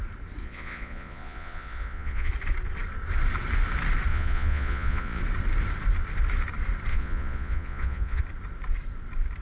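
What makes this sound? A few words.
skis on snow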